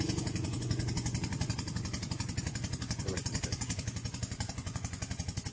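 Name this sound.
engine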